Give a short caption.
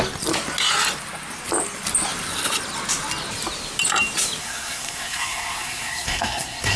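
Kitchen knife chopping sea snail meat on a wooden cutting board.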